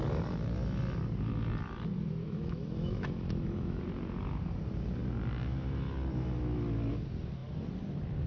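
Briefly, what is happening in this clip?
Yamaha motocross bike's engine running, its revs rising and falling several times, heard through the rider's helmet camera.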